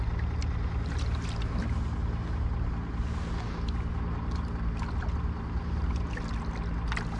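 An engine running steadily with a low, even hum, with scattered light clicks over it.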